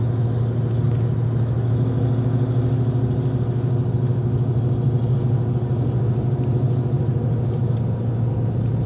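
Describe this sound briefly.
Steady low drone of a vehicle's engine and running noise heard from inside the moving vehicle, its pitch shifting slightly a couple of times.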